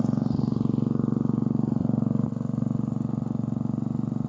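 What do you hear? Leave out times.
Petrol walk-behind rotary lawn mower's small engine running steadily.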